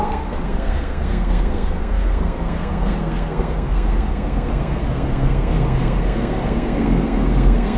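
Felt-tip sketch pen tapping and scratching on paper as it dabs small dots along a drawn border, over a steady low hum.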